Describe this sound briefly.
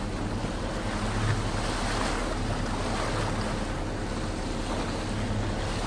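Water washing around a slow-moving boat and wind buffeting the microphone.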